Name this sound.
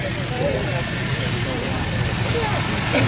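airplane engine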